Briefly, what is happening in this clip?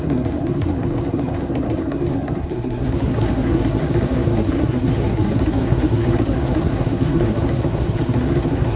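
Large vintage multi-cylinder diesel engine running at a steady speed, with an even rhythmic beat of its firing strokes.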